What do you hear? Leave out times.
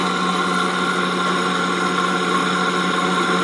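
Rotating anode X-ray tube spinning up its anode disc: the stator coils and rotor keep up a steady hum with a higher whine over it, plus the whir of the spinning rotor.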